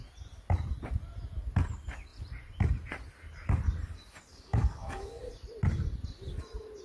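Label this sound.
volleyball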